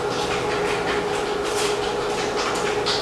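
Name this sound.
ear pick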